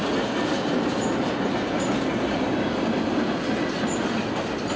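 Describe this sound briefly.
A freight train's cars rolling past, a steady loud rush of wheels on rail.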